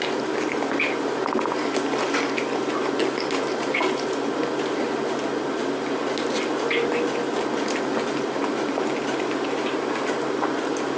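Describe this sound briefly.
Eating sounds of a person eating rice and fish by hand: scattered soft smacks and clicks of chewing and fingers working food on a plate, over a steady hiss.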